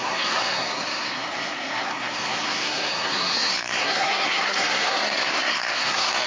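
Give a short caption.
Radio-control helicopter flying 3D aerobatics: the whine of its rotor and motor rises and falls in pitch as it swoops, flips and passes back and forth.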